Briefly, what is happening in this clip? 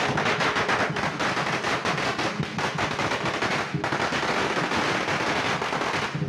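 A string of firecrackers going off in a continuous rapid crackle of bangs.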